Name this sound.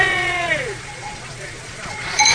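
crowd shouting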